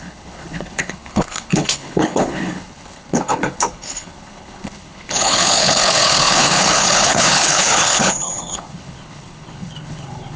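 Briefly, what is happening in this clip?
A few light clicks and knocks of tools and wood being handled.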